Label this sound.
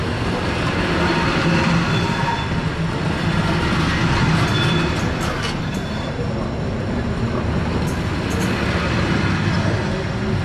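train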